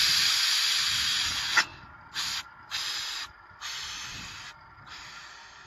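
Compressed air hissing through a Hengwang down-the-hole drilling rig: a long, loud blast that cuts off sharply about two seconds in, then four short bursts of air, each fainter than the last.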